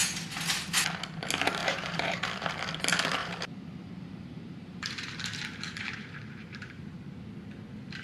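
Metal cutlery clattering and clinking as a kitchen drawer is rummaged through, cutting off suddenly about three and a half seconds in. Later come two short airy slurps through a straw from an iced drink.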